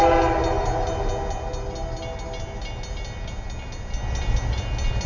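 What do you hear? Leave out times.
Distant CN freight locomotive's air horn sounding as the train approaches a grade crossing.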